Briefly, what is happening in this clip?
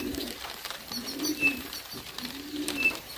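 Pigeons cooing.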